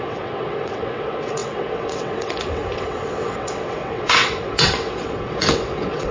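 A steel ladle knocking against the rim and sides of a steel pan, four sharp clinks starting a little past halfway, as it stirs milk simmering on the stove. A steady hum runs underneath.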